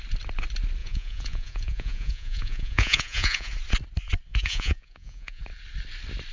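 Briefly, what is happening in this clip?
Mountain bike riding over a snowy, slushy trail: tyres hissing through snow and slush, with the bike rattling and knocking over bumps and a steady wind rumble on the microphone.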